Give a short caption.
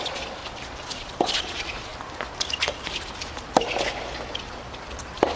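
Soft tennis rally.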